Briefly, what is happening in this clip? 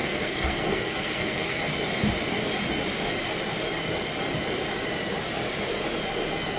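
Battery-powered Trackmaster toy train motor running steadily along plastic track, a continuous whirr with a faint high whine.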